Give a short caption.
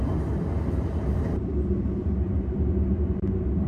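Steady low rumble of the Sunrise Seto/Izumo 285-series sleeper train running, heard from inside a carriage.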